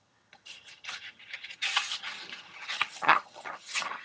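Paper pages of a picture book being handled and turned: a run of short, scratchy rustles and rubs starting about half a second in.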